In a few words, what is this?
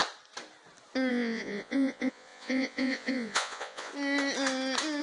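child voice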